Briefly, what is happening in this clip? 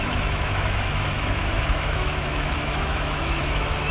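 Steady rush of flowing stream water.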